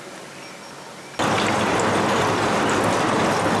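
Steady rain noise that starts abruptly about one and a half seconds in, after a quiet stretch.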